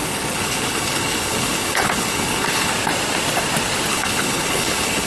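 Light clicks and taps from cooking-oil bottles being handled at a wooden table, over a steady hiss. The two sharpest clicks come about two seconds in, and a few more follow.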